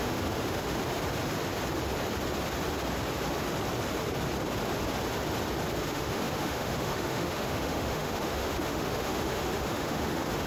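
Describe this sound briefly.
Flood-swollen river after torrential rain, muddy water rushing and churning into white water over a drop in its concrete-lined channel. The sound is a steady, unbroken rush of water.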